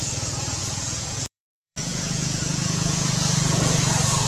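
An engine running steadily with a low pulsing hum. The sound cuts out completely for about half a second roughly one and a half seconds in.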